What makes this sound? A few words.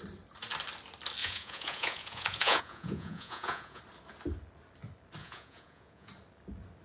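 card pack wrapper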